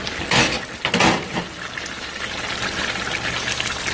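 Thick egusi soup of ground pumpkin seeds boiling in an uncovered pot, a steady bubbling and spattering as a spoon stirs it. Two sharp knocks come in the first second and a half.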